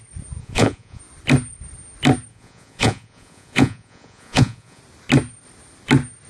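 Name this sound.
hammer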